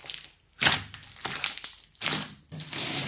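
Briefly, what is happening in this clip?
Hands squeezing and kneading a large mass of thick slime mixed with foam beads.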